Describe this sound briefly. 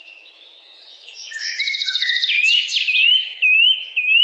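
Birds singing.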